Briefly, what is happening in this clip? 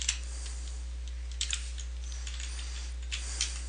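Typing on a computer keyboard: irregular keystrokes and short runs of key clicks, over a steady low electrical hum.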